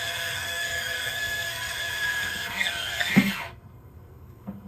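Kitchen Mama battery-powered electric can opener's motor running with a steady whine; about three seconds in its pitch wavers, and it stops with a sharp click. The run has not opened the can, which she thinks is because the opener was placed wrong.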